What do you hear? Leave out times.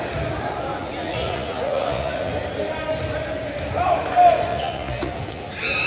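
Basketball bouncing and thudding on a gym's hardwood floor during play, with spectators' voices and shouts throughout, echoing in a large hall.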